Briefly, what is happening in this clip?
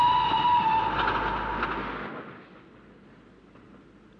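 A passenger train running.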